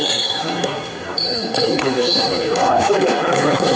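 Trainers squeaking in short high chirps on a sports-hall floor, with a few footfalls and players' voices echoing in the hall; the voices get louder near the end.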